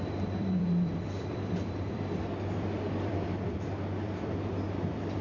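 Cabin noise inside an A32 tram as it draws up to a platform and halts: a steady low hum with a rumble underneath, and a brief louder low tone about half a second in.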